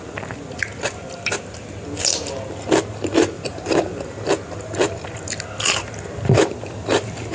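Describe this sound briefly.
Close-miked eating sounds: crisp crunching and chewing of raw cucumber.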